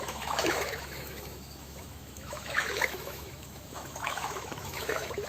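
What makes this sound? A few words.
wading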